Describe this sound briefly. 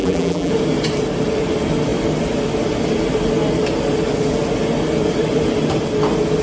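Steady roar of a commercial wok stove's gas burner, with water boiling hard in the wok. A few faint clinks of the metal ladle and strainer come through over it.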